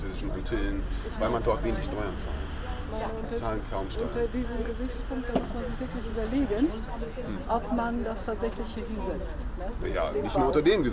Kein Ikea in Altona. Altonaer Poststraße. 28.9.2009 - Offener Brief an Ingvar Kamprad, Unternehmensgründer IKEA wird abgeschickt